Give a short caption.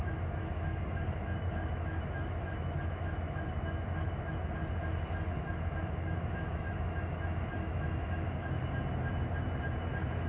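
Diesel locomotives idling, a steady low rumble.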